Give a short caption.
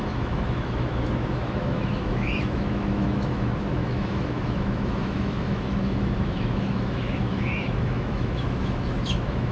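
Several short, scattered house finch chirps over a steady low rumble of city traffic.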